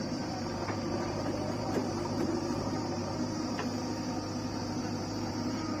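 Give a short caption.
JCB 3DX backhoe loader's diesel engine running under load as its hydraulic backhoe bucket digs into dry, clumpy soil, with a steady high whine over it. Sharp knocks and clanks from the bucket and its linkage come now and then.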